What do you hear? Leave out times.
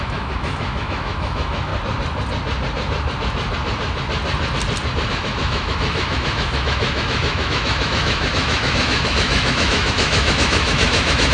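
Steam locomotive working under power as it approaches, its exhaust chuffing in a steady rhythmic beat that grows gradually louder.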